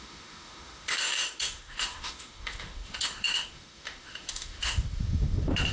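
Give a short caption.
A hand ratchet and socket on the flywheel bolts of a Subaru EJ257 engine hanging from a hoist, giving irregular sharp metallic clicks and clinks.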